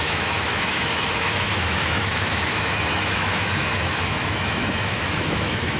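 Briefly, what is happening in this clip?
Double-stack intermodal freight train passing at speed: a steady rush and rumble of container well cars rolling on the rails.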